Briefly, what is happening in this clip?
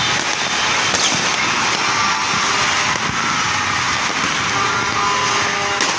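Fireworks and firecrackers going off across a city at New Year: a steady dense crackle of distant pops.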